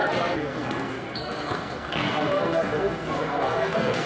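Voices chattering in a busy table tennis hall, with scattered sharp clicks of celluloid table tennis balls being hit and bouncing on tables. There is a brief high squeak about one and a half seconds in.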